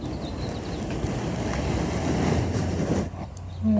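Rustling handling noise from a smartphone being slowly turned by hand to pan the camera, fading out after about three seconds.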